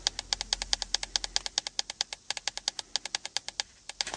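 PNI Escort HP7120 CB radio's channel selector being stepped rapidly, giving an even run of sharp clicks, about eight a second, as the set is taken from channel 20 up to channel 40. The clicks stop shortly before the end.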